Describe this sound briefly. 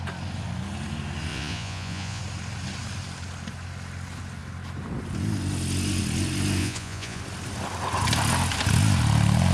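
BMW R 1200 GS boxer-twin engine pulling on loose dirt.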